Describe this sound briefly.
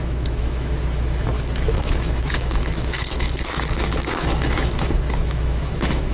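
Foil trading-card pack wrappers crinkling and tearing as packs are opened by hand, in several bursts of crackling with quieter handling between.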